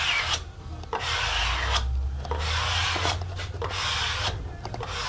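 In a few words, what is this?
rubbing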